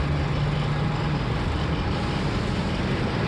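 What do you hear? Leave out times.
Road traffic of heavy container trucks.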